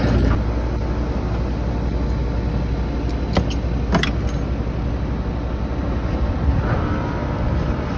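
Steady outdoor rooftop background: a continuous low hum under a rushing, wind-like noise, with two sharp clicks about three and a half and four seconds in.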